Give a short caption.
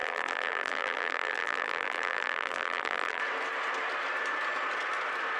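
O gauge model train rolling along its track: a steady hum with light, rapid clicking from the wheels over the rail joints.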